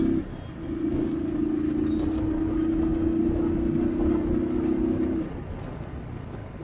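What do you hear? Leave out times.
Royal Enfield Thunderbird 350's single-cylinder engine pulling under throttle as the motorcycle accelerates, over wind and road rush.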